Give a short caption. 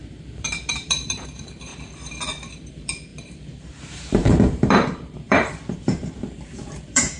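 Wire whisk clinking and scraping against a stainless steel mixing bowl as dry ingredients are stirred together.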